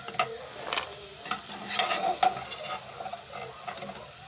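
A perforated metal slotted spoon scraping and clinking against an aluminium pressure cooker as fried elephant foot yam cubes are scooped out of hot oil, over the steady sizzle of the frying oil. There are several sharp clatters, the loudest about two seconds in.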